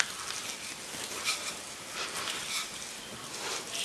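Wooden rolling pin rolling over butter pastry on a stone countertop: faint soft rubbing with a few light ticks.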